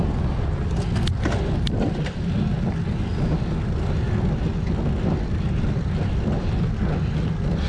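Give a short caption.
Steady low rumble of wind and road noise on a bike-mounted camera's microphone as a road bicycle climbs slowly, with scattered sharp clicks.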